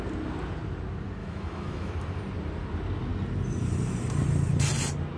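Power drill driving a screw into the rear cover of an angle grinder, its motor running louder for about a second near the end and ending in a short sharp sound. A steady rumble lies under it throughout.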